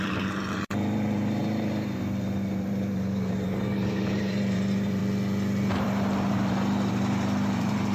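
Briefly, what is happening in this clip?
Wooden pompong motorboat's inboard diesel engine running steadily under way, heard through its tall upright exhaust pipe, with water rushing along the hull.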